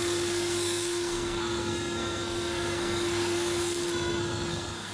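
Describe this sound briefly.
Hoover Maestro bagged cylinder vacuum cleaner running at a steady pitch with a high whine, its floor head pushed over carpet, with a few brief clicks now and then.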